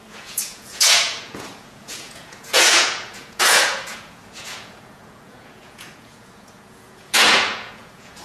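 A roll of tape being pulled off in a series of short, sharp rips, four of them loud, with quieter ones between.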